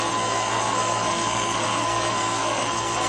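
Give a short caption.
Steady room hum with a constant high tone.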